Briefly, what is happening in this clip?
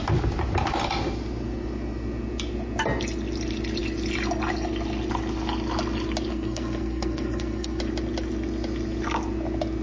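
Hot coffee poured from a glass coffeemaker carafe into a ceramic mug, a soft trickle over a steady low hum.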